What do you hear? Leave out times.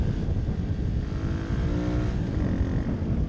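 Single-cylinder four-stroke pit bike engine running hard under way.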